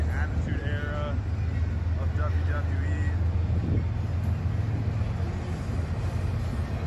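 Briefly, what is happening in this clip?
Freight trains passing close: Union Pacific diesel locomotives drone low and steady as they come alongside, while a string of autorack cars rolls by on the adjacent track with a constant noise of steel wheels on rail.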